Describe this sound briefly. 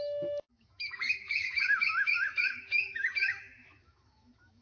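A bird calling.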